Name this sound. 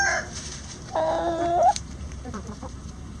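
rooster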